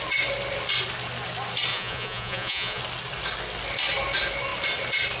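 Pork chops simmering in a pan of thick adobo sauce: a steady sizzle broken by about ten irregular sharp pops as bubbles burst.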